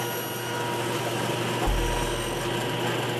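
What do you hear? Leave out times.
Table saw running, its blade cutting through a wooden board as the board is pushed through.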